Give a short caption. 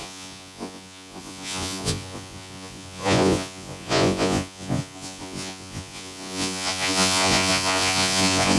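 Ferrets scrabbling and running through a clear ribbed plastic tunnel on carpet: claws scratching and the flexible plastic rustling and crinkling in irregular bursts, loudest in a few spells of busier play.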